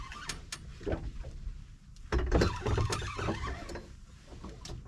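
Low rumbling wind and water noise on an open boat at sea, with scattered clicks and knocks of gear being handled, loudest about halfway through.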